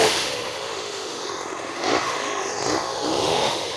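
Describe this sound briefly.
Alpina Star 55DP two-stroke petrol brushcutter running at high speed, spinning 3 mm square trimmer line through tall grass.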